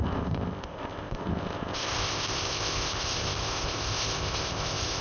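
Hurricane wind buffeting the microphone in gusts, with a single sharp click a little over a second in. About two seconds in, this switches abruptly to the steady hiss and low rumble of a vehicle driving through heavy rain on a wet road.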